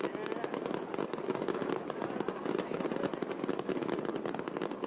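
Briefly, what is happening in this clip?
Fireworks display: a dense, unbroken run of pops and crackles from shells bursting one after another.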